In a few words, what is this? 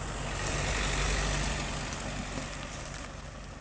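motor vehicle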